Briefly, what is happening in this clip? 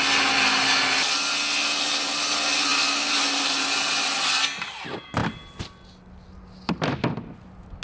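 Cordless power saw cutting through plywood sheet in two long, steady cuts.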